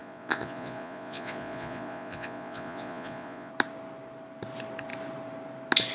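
Computer mouse clicks and keyboard typing: a sharp click just after the start, light keystrokes over the next few seconds and a louder click near the end, over a faint steady hum.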